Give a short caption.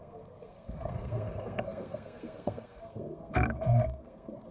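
Underwater sound of a scuba diver breathing through a regulator.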